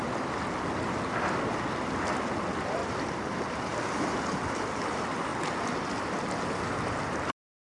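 Steady rush of wind and fast-flowing river water at the shore, with no clear engine note, cutting off suddenly near the end.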